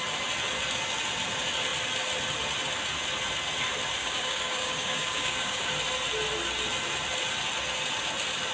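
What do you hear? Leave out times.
Crown CT33123 inverter welding machine switched on and idling, its cooling fan running: a steady whirring hiss with a few faint steady tones and a low hum.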